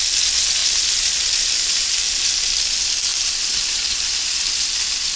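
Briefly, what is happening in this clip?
Bacon-wrapped burger patty sizzling steadily as it sears in its own rendered bacon fat on the hot plate of a Cinder Grill electric smart grill set to full searing heat.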